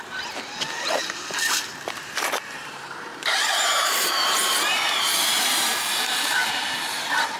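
Electric RC drag cars with brushless motors launching off the line. About three seconds in comes a sudden loud burst of motor whine and tyre noise that holds for several seconds as the cars run away down the strip. A few short bursts come before it.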